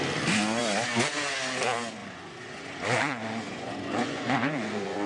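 Dirt bike engines revving, the pitch rising and falling several times as the throttle is opened and closed.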